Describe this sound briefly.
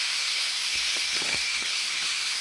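Model railway trains running on the layout's track: a steady hissing rattle of wheels on the rails with a faint steady whine, and a few sharp clicks.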